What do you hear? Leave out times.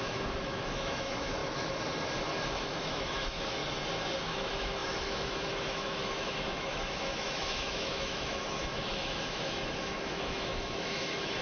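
Bell Boeing MV-22B Osprey tiltrotors flying in helicopter mode: loud, steady rotor and engine noise.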